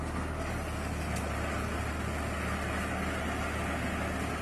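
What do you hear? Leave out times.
Deutz D4006 tractor's air-cooled three-cylinder diesel running steadily under load, driving a rear-mounted flail mulcher that shreds brush and undergrowth.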